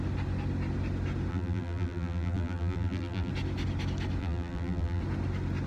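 Small dog panting at an open car window, over steady wind buffeting and road rumble from the moving car.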